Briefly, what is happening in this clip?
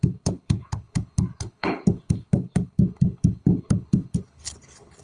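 Stone pestle pounding roasted peanuts in a stone mortar.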